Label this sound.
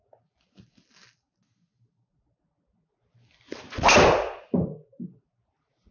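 golf driver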